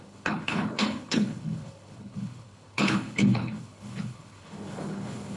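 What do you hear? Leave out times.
Metal clanks and clicks of a chuck key working the jaws of a four-jaw lathe chuck as a steel bar is clamped, in short groups of sharp knocks.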